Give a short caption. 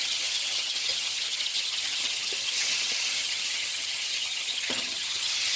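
Whole fish sizzling as they fry in oil in a pan.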